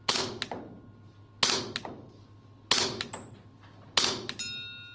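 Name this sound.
gunshot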